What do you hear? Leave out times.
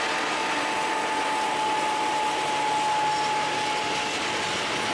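A freight train of open coal wagons rolls slowly past behind a BR232 diesel locomotive, its wheels clanking rhythmically over the rail joints.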